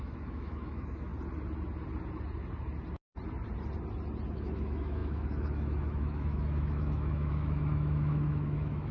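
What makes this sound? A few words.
motor vehicle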